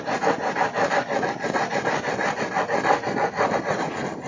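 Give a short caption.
Wax crayon rubbed back and forth on paper in quick, short strokes, a steady scratchy rasp.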